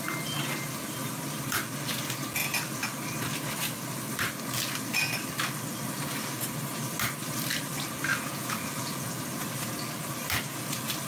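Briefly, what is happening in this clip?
Eggs cracked against the rim of a stainless steel mixing bowl.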